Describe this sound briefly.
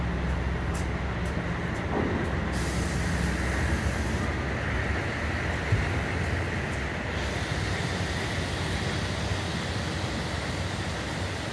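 Steady city street noise.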